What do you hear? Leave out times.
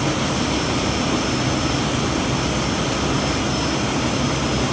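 Steady engine drone and airflow noise inside the cabin of an aircraft on its approach to land, with a low hum and a faint high whine holding level throughout.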